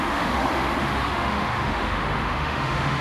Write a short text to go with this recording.
The soundscape of today versus the soundscape of a memory…This is a recording I made today of the place where I used to go to elementary school. What you hear now is medium traffic, rhythmic, mostly made out of small cars and vans. Twenty years ago it was very different, there was no diverting route in my town for heavy traffic so lorries used to drive through this very street. There used to be a tram line as well carrying people from one end of the city to the other (later it was dismantled). The rhythm was much more syncopated as heavy traffic was not all throughout the day, but was noisy, loud and low-frequency-based. The tram was the constant, with its metallic overtones. Now all of these are just sonic memories, sonic flashbacks that the mind brings when all it can hear is traffic, traffic, traffic. Recorded with Zoom H2n in surround mode